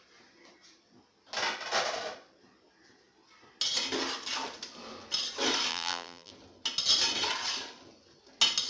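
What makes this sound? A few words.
spoon stirring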